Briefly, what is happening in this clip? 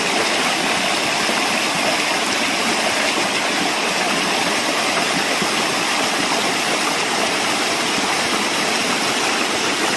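Shallow rocky stream running over boulders and stones in small cascades: a steady rush of water.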